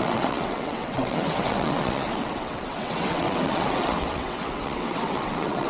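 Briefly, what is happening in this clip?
Small Puget Sound waves breaking and washing up a sandy, pebbly beach.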